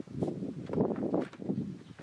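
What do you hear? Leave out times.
Irregular knocks, clanks and thuds with some scraping as filled propane tanks are handled and set into place on the camper trailer's tongue.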